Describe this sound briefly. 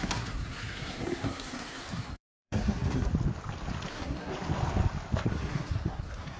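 Seawater lapping and splashing against a seawall beside a small boat.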